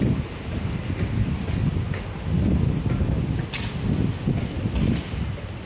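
Wind buffeting a phone's microphone in uneven low gusts, with a couple of short sharp taps about three and a half and four and a half seconds in.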